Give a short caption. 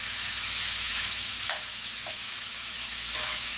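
Pork chunks and sliced smoked sausage sizzling steadily as they brown in hot lard in a cast-iron pot. A metal spoon stirring them scrapes and clicks against the pot now and then, mostly in the first two-thirds.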